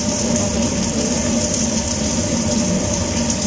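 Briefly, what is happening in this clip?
Chopped green vegetables sizzling steadily as they fry in a nonstick frying pan.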